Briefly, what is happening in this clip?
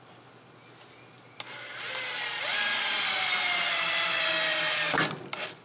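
Cordless drill driving a wood screw through a plexiglass sheet into wood.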